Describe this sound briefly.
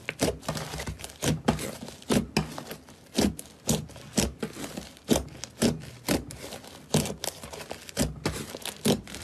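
Slime squished and pressed by hand: a dense run of sticky clicks, pops and crackles.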